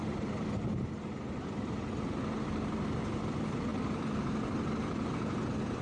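Scania coach's diesel engine running at low revs with a steady hum as the coach reverses slowly.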